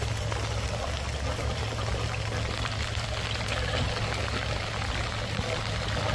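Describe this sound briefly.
Off-road 4x4 moving slowly over a wet, muddy trail: a steady low engine hum under a continuous spattering, watery noise with scattered small clicks.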